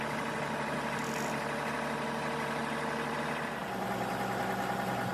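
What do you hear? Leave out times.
Komatsu D155A bulldozer's diesel engine running steadily, its note changing in steps several times.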